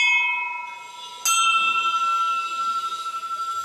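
Temple bell struck twice, about a second and a half apart, each strike ringing on in a few clear steady tones that slowly fade.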